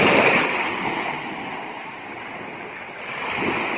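Small waves washing up on a sandy beach: one surge of surf at the start, the loudest, and a weaker one about three and a half seconds in.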